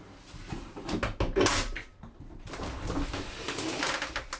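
Wooden camper door being shut and its upper panel swung down, a run of knocks, rattles and scrapes, loudest about one and a half seconds in.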